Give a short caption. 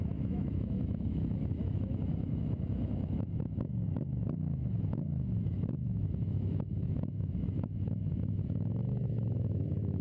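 Motorcycle engines running loud, their pitch rising and falling as they accelerate and ease off.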